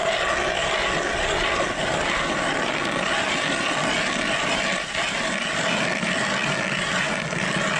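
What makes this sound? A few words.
ice auger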